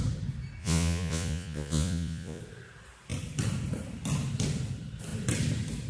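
Basketball bouncing on the gym floor as it is dribbled: a run of irregular thuds, one or two a second, each with a short echo in the large hall.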